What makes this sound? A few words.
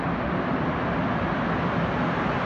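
subway train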